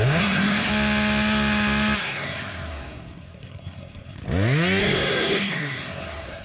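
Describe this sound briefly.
Two-stroke chainsaw bucking a log.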